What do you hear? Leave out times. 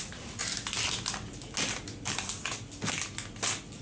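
Rustling and crinkling of cardboard packaging being handled, with irregular light clicks and taps as small ink-cartridge boxes are set down on a desk.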